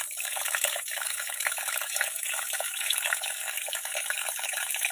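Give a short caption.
A stream of water pouring from above into a plastic bucket full of wet green moss, splashing steadily.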